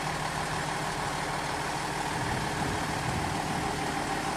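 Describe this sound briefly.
Fire engine's diesel engine idling steadily with a low, even hum while parked.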